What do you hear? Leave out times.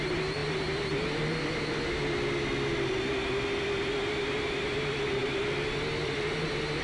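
Syma X5C quadcopter's small brushed motors and propellers whining loudly and steadily, heard close up through its own onboard camera.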